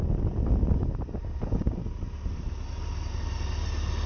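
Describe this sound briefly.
Kawasaki motorcycle slowing to a stop.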